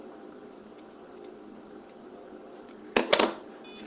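Plastic parts of a blood glucose testing kit being handled: about three seconds in, a quick cluster of three sharp clicks, over a steady low room hum.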